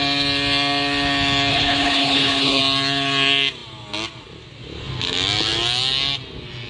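Small 50cc motorcycle engine held at a steady high pitch for about four seconds, then suddenly dropping away and revving up and down in uneven waves.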